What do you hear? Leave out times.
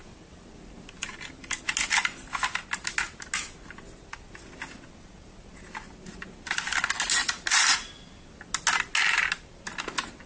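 Light clicks, taps and rattles of a plastic toy steam locomotive and a die-cast toy coach bus being handled, with a few louder scraping bursts.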